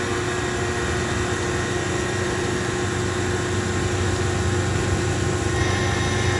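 CNC milling machine making a finishing pass with an end mill on a steel knife blade held in a fourth-axis jig, under flood coolant: a steady spindle hum, cutting noise and the hiss of coolant spray. A higher steady tone joins about five and a half seconds in.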